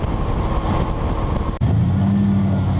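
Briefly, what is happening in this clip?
Exhaust note of a 1995 Ford F150's 302 V8, fitted with an exhaust cutout, pulling through the gears of its five-speed manual.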